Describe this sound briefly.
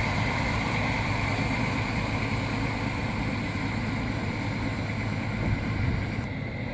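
A small narrow-gauge diesel locomotive's engine running steadily as the locomotive moves along the track, with a low hum.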